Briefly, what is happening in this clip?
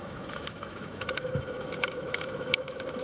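Underwater ambience heard through a camera housing.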